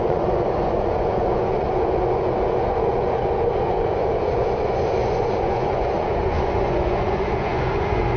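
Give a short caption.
Singapore MRT train running underground, heard from inside the car: a steady, loud rumble and hum of wheels and motors that does not let up.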